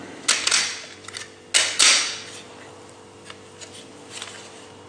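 Pieces of a Lomography Digitaliza 120 plastic scanning mask clicking against each other in the hands: two quick clicks about half a second in, two more around two seconds in (the last the loudest), then faint light ticks.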